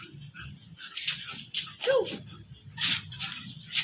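A dog gives one brief whine, rising then falling in pitch, about halfway through, amid scattered clicks and scuffs as the dogs play.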